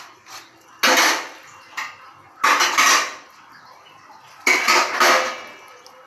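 Kitchen knife scraping the black lining off goat tripe on a plastic cutting board: four rasping strokes, about a second and a half apart, each about half a second long, with a fainter stroke near the end.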